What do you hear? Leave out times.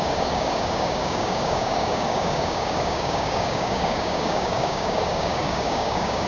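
Mountain headwater stream rushing over boulders and a small cascade, running high after rainy-season rain: a steady, even rush of water.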